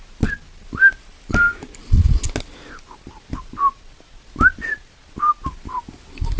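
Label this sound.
whistling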